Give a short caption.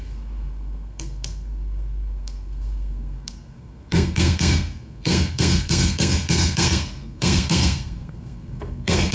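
Hammer tapping small nails into a thin plywood frame: quick runs of light, sharp strikes, several per nail.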